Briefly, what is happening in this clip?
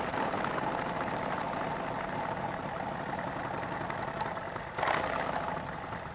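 Motorcycle engine running while riding, heard from the bike itself, with a steady rush of noise.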